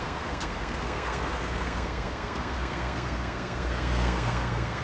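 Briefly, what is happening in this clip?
City traffic noise: a steady wash of road noise with a low, uneven rumble.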